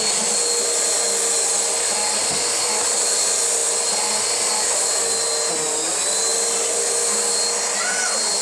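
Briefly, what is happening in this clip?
Bissell vacuum cleaner running with a steady motor whine.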